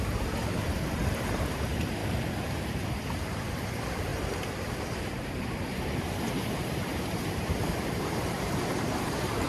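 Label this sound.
ocean waves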